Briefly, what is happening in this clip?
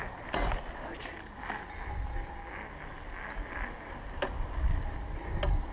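Wind buffeting the microphone of a camera on a moving mountain bike.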